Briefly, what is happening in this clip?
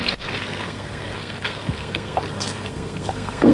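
Small wooden boat at the water's edge.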